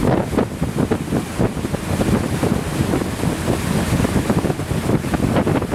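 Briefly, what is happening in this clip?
Wind buffeting the microphone: a loud, steady rush full of irregular gusty pops.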